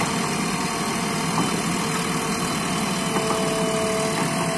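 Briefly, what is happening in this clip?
JCB 3DX backhoe loader's diesel engine running steadily while the backhoe digs, its pitch wavering slightly up and down.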